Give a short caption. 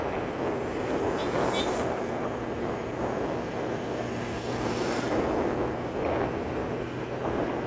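Road and engine noise heard from inside a moving vehicle: a steady low drone under a rushing haze, with a few brief louder swells as other traffic passes close by.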